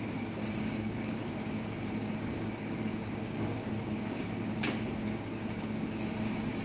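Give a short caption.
Steady mechanical hum.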